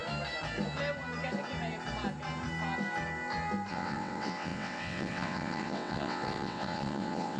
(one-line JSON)
{"title": "Unnamed Road, Pekan, Pahang, Maleisië - kareoke a gogo", "date": "2006-01-12 15:14:00", "description": "all day long this small shop/canteen and surroundings are terrorized by local talent.", "latitude": "3.43", "longitude": "102.92", "altitude": "64", "timezone": "Asia/Kuala_Lumpur"}